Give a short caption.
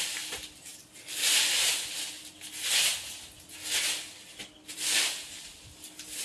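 Broom sweeping dead leaves across paving stones.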